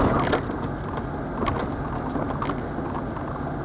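Jeep Wrangler driving over a wet, rocky trail, heard from inside the cab: a steady engine and drivetrain noise with a few short knocks and rattles as the tyres climb over loose rock.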